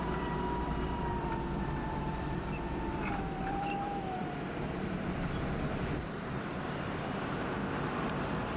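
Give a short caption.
Diesel engines of heavy road-construction machines, a road roller and a motor grader, running with a steady low rumble.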